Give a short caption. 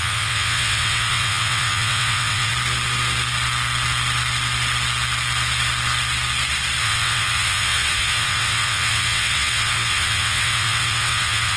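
Beechcraft BE33 Bonanza/Debonair's piston engine and propeller running steadily in flight, heard under a dense rush of wind on a camera mounted under the wing.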